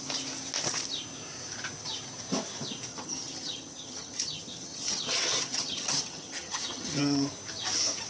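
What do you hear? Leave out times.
Computer mouse clicks.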